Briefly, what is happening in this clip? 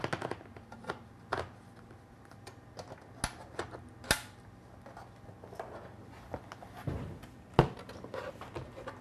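Scattered light clicks and taps from handling an aluminium unibody MacBook Pro as the battery is put back into its bay and the laptop is turned over and opened.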